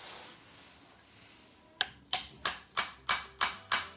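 Hammer tapping a metal tool set over the shaft of a washing machine motor, driving the new plastic motor coupler half down flush onto the shaft. The sharp taps begin about two seconds in and come evenly, about three a second.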